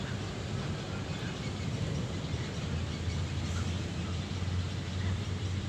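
Open-air ambience: a steady low hum with faint, scattered bird chirps now and then.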